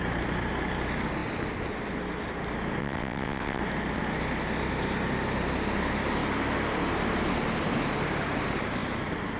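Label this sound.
go-kart engine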